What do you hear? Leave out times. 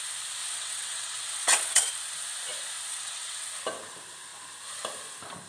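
Turmeric-coated mushrooms sizzling in a nonstick frying pan while a wooden spatula stirs them, with sharp knocks of the spatula against the pan.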